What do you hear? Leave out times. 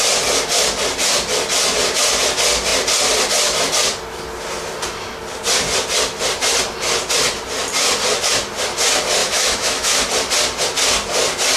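A fork beating a mixture in a stainless steel bowl.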